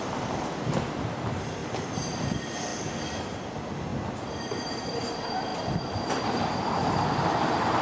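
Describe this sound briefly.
A tram running past on its steel rails over steady street noise.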